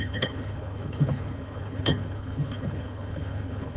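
Grated khoya and sugar being mixed by hand in a ceramic bowl, with irregular light clicks and clinks against the bowl, about one or two a second. A steady low hum runs underneath.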